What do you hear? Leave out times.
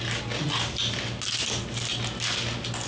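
Close-up crunching and chewing of crispy lechon skin (roast whole pig), eaten by hand.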